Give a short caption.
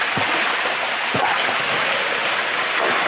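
Mountain stream water rushing over rocks in a steady hiss, with three short sharp sounds of steps and splashes in the water.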